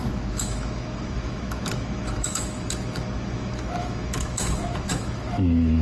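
Scattered light metallic clicks and taps as the parting tool on a mini lathe's tool post is loosened and adjusted by hand, about a dozen irregular ticks.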